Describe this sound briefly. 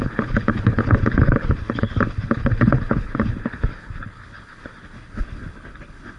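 Mountain bike rattling and knocking over a bumpy dirt singletrack, heard from a camera mounted on the bike, over a steady rushing noise.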